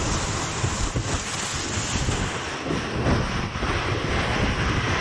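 Plastic whitewater kayak hull sliding down packed snow, a steady rushing noise with wind buffeting the microphone.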